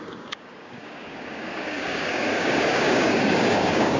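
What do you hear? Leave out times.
Electric multiple-unit passenger trains passing through stations, with wheels clattering over the rails and a running rumble. The first pass swells and fades.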